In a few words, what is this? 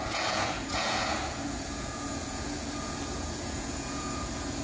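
steam locomotive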